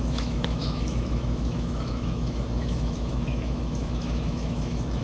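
Aquarium filter running: a steady low hum with water trickling and dripping, and a couple of faint ticks under a second in.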